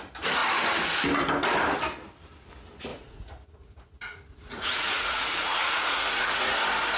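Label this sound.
reciprocating saw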